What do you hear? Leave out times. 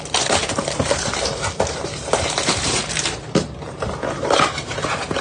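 Plastic wrapping crinkling and tearing as it is cut with scissors and pulled off a cardboard trading-card box, with many sharp clicks and crackles.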